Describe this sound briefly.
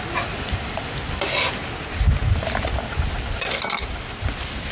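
Large kitchen knife chopping red chillies and lemongrass on a thick round wooden chopping board.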